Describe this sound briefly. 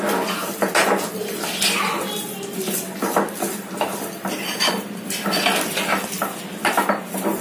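Metal spoon stirring a thick gram-flour (besan) batter in a glass bowl, scraping and clinking against the glass at irregular intervals.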